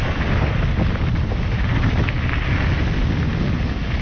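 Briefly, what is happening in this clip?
Wind rumbling on the microphone of a camera carried on a moving mountain bike, with a few faint clicks and rattles from the bike on the trail.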